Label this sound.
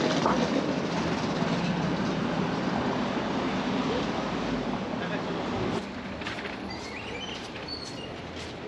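street noise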